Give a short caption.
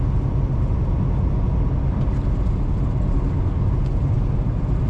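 Kenworth semi truck driving, its engine and road noise making a steady low drone with a faint whine above it.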